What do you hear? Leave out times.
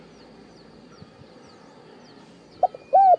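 Spotted dove cooing.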